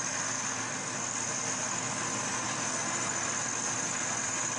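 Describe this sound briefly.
Engine of an underground pipe-laying machine running steadily.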